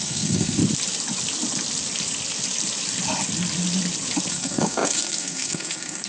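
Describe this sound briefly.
Water from a garden hose spraying onto a metal gas grill, splashing and running off the lid and control panel with a steady hiss.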